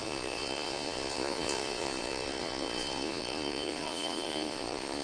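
Steel ball skew rolling mill running, a steady mechanical noise from the rolls and their cardan drive shafts, with a faint high whine that comes and goes and a few faint clicks.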